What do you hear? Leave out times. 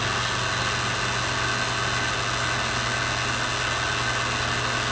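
Vintage Husqvarna Viking sewing machine driven by its 1.5-amp Westinghouse motor, running at full speed with the foot pedal held all the way down. The motor's hum and the machine's mechanism run at a steady speed.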